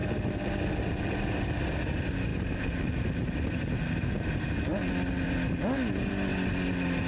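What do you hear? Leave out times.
MV Agusta Brutale motorcycle engine through a Termignoni aftermarket exhaust, heard close to the silencer while riding. The exhaust note wavers up and down with the throttle.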